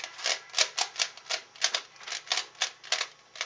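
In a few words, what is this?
Rubik's cube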